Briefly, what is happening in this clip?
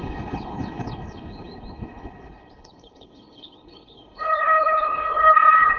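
Rolling noise of a passenger train fading as it moves away.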